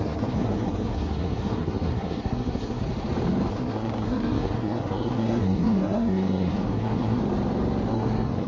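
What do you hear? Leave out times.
ATV engine running under way, its pitch rising and falling a few times with the throttle.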